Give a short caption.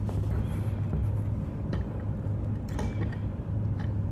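Light plastic clicks and small knocks as a Lego car is picked up and turned over in the hand, over a steady low hum.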